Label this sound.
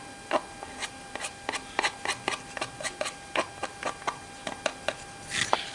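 mortar and pestle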